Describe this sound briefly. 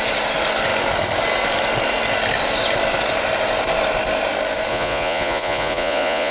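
Electric hand mixer running, its twin wire beaters whipping a cream cheese and cream mixture in a glass bowl. It runs in two stretches.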